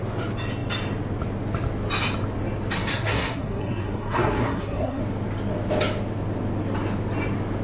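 Crockery and cutlery clinking lightly at a table, a handful of short separate clinks and handling noises over a steady low hum.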